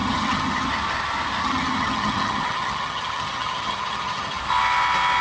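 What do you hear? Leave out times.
Bachmann HO-scale RS3 model diesel's factory-fitted Soundtraxx sound decoder playing a steady diesel engine sound through its small speaker.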